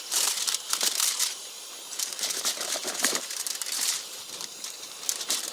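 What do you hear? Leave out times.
Cloth rustling in bursts as greens are pressed and rubbed dry in a cotton kitchen towel.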